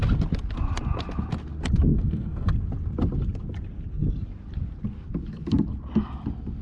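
Scattered clicks and knocks of a small snook being handled aboard a kayak after landing, over a steady low wind rumble on the microphone.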